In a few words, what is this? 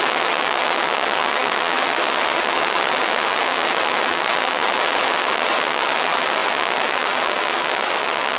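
rain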